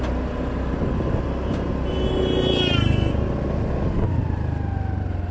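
Honda Activa 6G scooter's 110 cc single-cylinder engine running while riding, with road and wind noise on the microphone. A brief high wavering tone sounds about two seconds in, and a slowly falling tone near the end.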